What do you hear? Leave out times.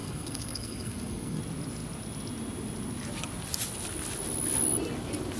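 Footsteps crunching along a woodland dirt trail strewn with pine needles and twigs, with indistinct voices in the background.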